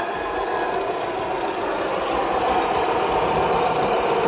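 Gauge 1 model train running along the track: a steady running sound from its motor and its wheels on the rails.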